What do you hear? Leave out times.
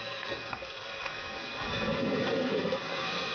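Scuba diver's regulator underwater: bursts of exhaled bubbles, five in all at irregular spacing, over a steady crackling hiss.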